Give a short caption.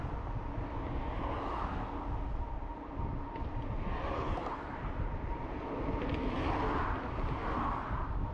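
Wind buffeting the microphone of a moving bike, over the rush of traffic on the freeway alongside, with a thin steady whine underneath.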